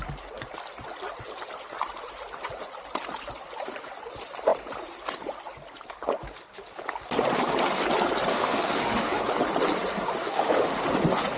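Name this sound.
stream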